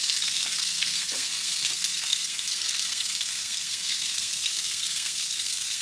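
Duck lạp xưởng sausages sizzling in a pan of coconut water as it cooks down: a steady frying hiss with small scattered crackles.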